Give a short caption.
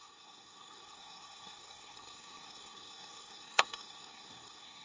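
Insects in the grass making a steady high-pitched trill.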